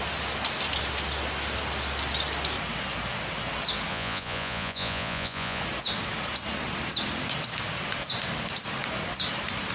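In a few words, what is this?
bird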